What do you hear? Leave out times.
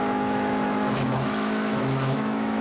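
MG ZR race car's engine heard loud from inside the cabin at racing speed, with road and wind noise.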